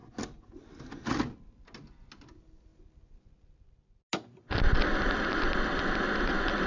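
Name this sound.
static noise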